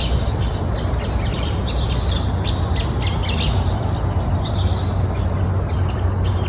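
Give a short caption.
Outdoor night ambience.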